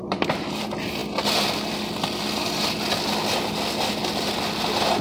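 Phone handling noise: clothing rustling against the microphone, with a few sharp clicks near the start, over a steady low hum.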